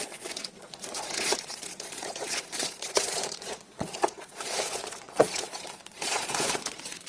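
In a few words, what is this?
plastic wrap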